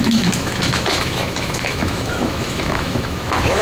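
Scattered faint clicks and small knocks over low room noise.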